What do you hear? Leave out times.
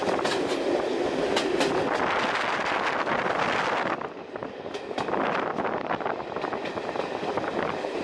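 Passenger carriage of a locomotive-hauled heritage train running along the line, heard from inside: a steady wheel-and-rail rumble with repeated clicks over the rail joints.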